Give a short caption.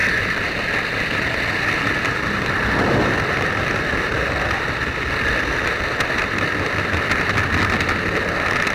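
Model train running on its track, heard close from a camera riding on it: a steady motor whine and wheel rumble on the rails.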